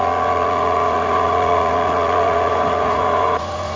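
A trailer sailer's outboard motor running steadily under way, a constant engine drone. About three and a half seconds in, the sound drops suddenly to a quieter level.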